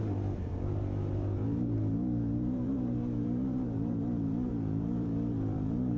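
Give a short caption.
Dirt bike engine running at steady revs while the bike is ridden along a dirt trail.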